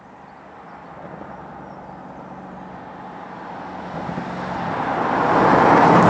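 Mercedes-AMG C63 S with its 4.0-litre twin-turbo V8 approaching and passing close by. The engine note and tyre noise grow steadily louder to a peak about six seconds in, then fall away quickly as the car goes past.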